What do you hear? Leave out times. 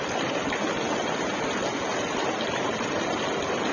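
Water pattering and splashing steadily onto the surface of a fish pond, with no breaks.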